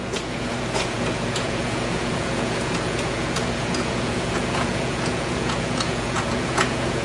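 Ratchet wrench clicking in short, irregular strokes as it loosens a carburetor mounting nut on a Tecumseh Snow King engine, over a steady low hum.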